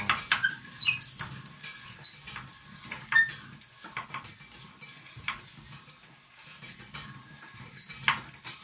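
A hand-cranked metal meat grinder grinding walnut kernels. Irregular crackling and crunching of the nuts comes with short, high squeaks as the crank turns.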